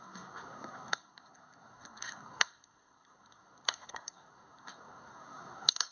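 Sharp plastic clicks and snaps as a Microsoft Lumia 535's plastic frame clips are prised apart by hand, with faint handling rustle between them. The clicks are scattered, the loudest about halfway through, with a cluster after that and a quick pair near the end.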